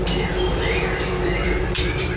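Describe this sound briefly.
Caged white-rumped shama moving about its cage.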